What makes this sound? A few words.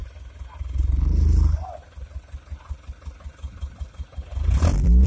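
truck engine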